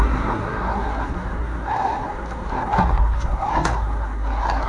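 Armstrong MT500 military motorcycle's single-cylinder engine running at low revs as the bike rolls slowly, a steady low rumble.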